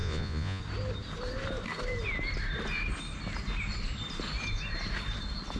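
Garden birdsong: several small birds chirping and whistling, with a pigeon cooing low in the first couple of seconds. Occasional footsteps on a stone path.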